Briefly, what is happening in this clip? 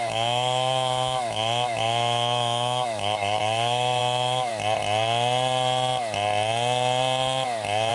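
A chainsaw-type saw engine runs hard.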